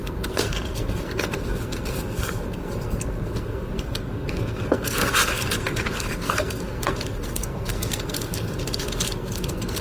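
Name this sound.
rustling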